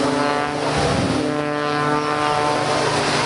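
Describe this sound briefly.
Extra 300 LP aerobatic plane's six-cylinder Lycoming engine and propeller droning in flight, the pitch shifting slightly as it moves.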